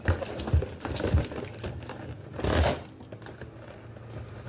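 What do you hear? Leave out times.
A cardboard box being handled and opened with scissors.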